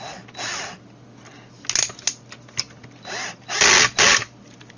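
Cordless drill-driver driving a self-tapping screw into the multimeter's plastic case in several short bursts, the two loudest about four seconds in.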